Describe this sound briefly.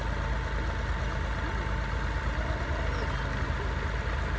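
Small tractor engine running as the tractor is driven up a loading ramp onto a flatbed trailer.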